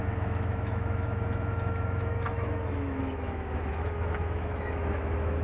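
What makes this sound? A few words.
tank engine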